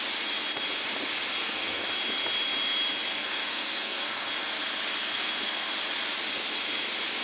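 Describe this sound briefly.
Loud, steady machinery din of a ship's engine room in operation, with a thin steady high whine running through it.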